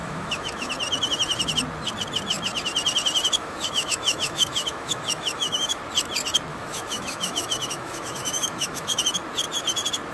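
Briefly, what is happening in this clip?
Electric nail drill grinding gel polish off a fingernail with a cylindrical bit.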